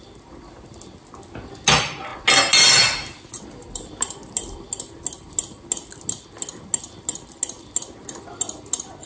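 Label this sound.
fork whisking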